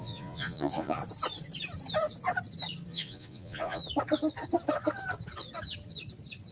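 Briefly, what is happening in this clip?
A flock of chickens clucking as they peck and feed, with many short, high, falling peeps from chicks among them.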